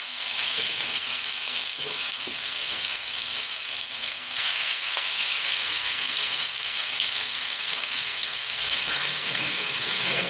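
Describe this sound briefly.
Cubes of pork belly going into hot oil in a frying pan.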